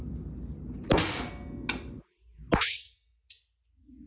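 Hammer striking a steel punch twice, about a second and a half apart, each blow sharp with a brief ring, driving plugs into the unused governor ports of an aluminium overdrive piston housing.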